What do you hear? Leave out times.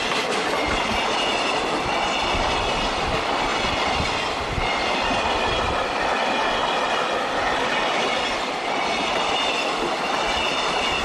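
Container freight train of Koki flat wagons rolling past at speed.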